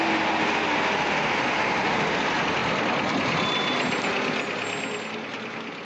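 City street traffic ambience: steady motor-vehicle noise with one sharp knock about three seconds in, fading slowly toward the end.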